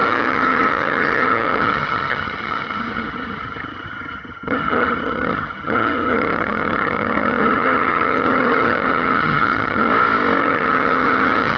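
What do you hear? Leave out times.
Motocross bike engines revving hard, the pitch rising and falling repeatedly as the riders accelerate and back off.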